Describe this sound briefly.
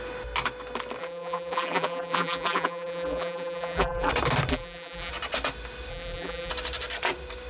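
Pieces of pallet wood knocking and clattering as they are handled, with rubbing and scraping of wood on a wooden workbench between the knocks.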